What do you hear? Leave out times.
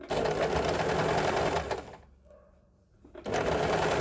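Electric sewing machine stitching fabric in stop-start runs.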